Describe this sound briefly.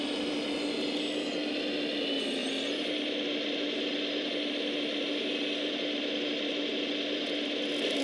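Electric motor and hydraulic pump of a 1:14-scale RC hydraulic model machine running steadily with a whine.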